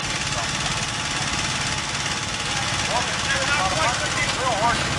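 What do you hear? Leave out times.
Small engine of a custom Gravely tractor grader running steadily under load as it pulls its blade through the dirt.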